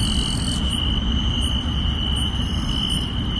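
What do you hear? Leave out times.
Night grass insects, crickets, trilling without a break at one steady high pitch, with a faint regular ticking higher up and a low rumble underneath.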